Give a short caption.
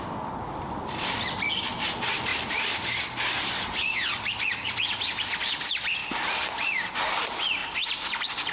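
A hand brush scrubbing a tyre sidewall lathered with tyre cleaner foam.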